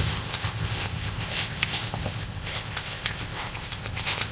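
Monkey moving through leafy tree branches: irregular rustling with light clicks and ticks over a steady outdoor hiss.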